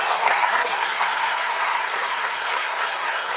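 Audience applauding, a steady dense clapping that eases off slightly as it goes on.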